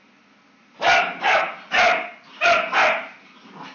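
Clumber spaniel puppy barking at its own reflection: five sharp barks in quick succession starting about a second in, then a fainter sixth near the end.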